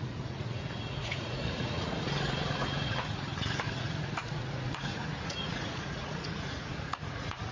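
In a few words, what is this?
knock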